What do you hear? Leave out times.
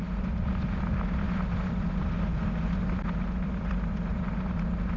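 Steady riding noise of a bicycle rolling along a wet crushed-limestone trail, with faint scattered ticks of grit under the tyres.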